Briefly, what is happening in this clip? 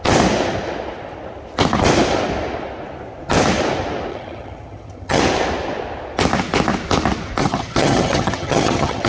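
A 500-gram, 36-shot consumer firework cake firing.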